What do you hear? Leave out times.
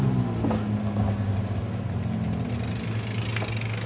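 Bicycle freewheel hub ticking rapidly as the bike coasts, over a low steady drone.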